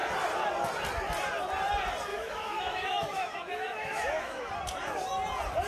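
Ringside boxing crowd, many voices shouting and calling out over one another, with a few sharp knocks, one louder near the end.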